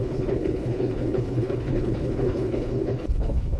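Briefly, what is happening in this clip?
Household electric sewing machine running steadily as it stitches through fabric.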